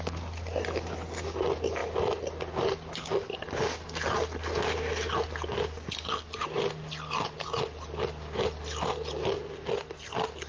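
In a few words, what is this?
ice chewing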